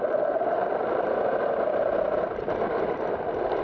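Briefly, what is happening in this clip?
Radio-controlled car's drive motor and gears whirring steadily as the car drives over gravel and grass, heard close up from the camera mounted on the car.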